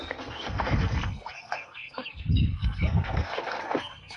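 Birds chirping in quick, repeated calls, with water splashing and sloshing as a toy gun is washed in a tub.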